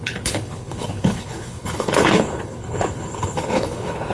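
Insta360 One X retail box handled and opened by hand: faint scraping and rubbing of the packaging with a few light clicks, the loudest knock and scrape just after two seconds in.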